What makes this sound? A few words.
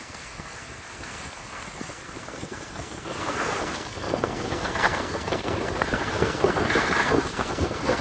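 wind noise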